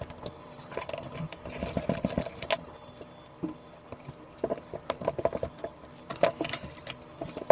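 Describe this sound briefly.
Small metal hardware clicking and rattling in irregular bursts: a thick earth wire being fastened with a bolt and fitting to the soldering station's metal casing.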